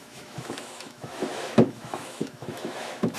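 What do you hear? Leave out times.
Reed organ's bellows mechanism worked by hand through its webbing pedal straps: several sharp wooden knocks with creaking and rubbing between them. The noise is unexplained and comes from inside the organ.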